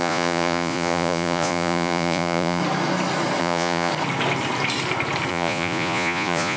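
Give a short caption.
Taro pieces deep-frying in a wok of hot oil: a steady sizzle.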